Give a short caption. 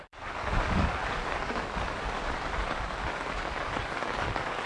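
Steady rain coming down hard, an even hiss of drops. It starts just after a moment's silence.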